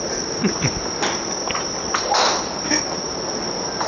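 Crickets chirring in one steady, high, unbroken tone. Over it come a few short, sharp clicks and knocks; the loudest is about half a second in, and another comes a little after two seconds.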